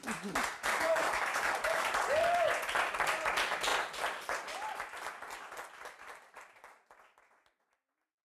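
A small group applauding, with a few voices heard over the clapping; the applause fades out about seven and a half seconds in.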